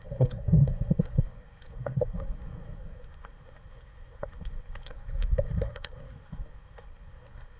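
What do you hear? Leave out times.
Muffled underwater sound through a submerged camera.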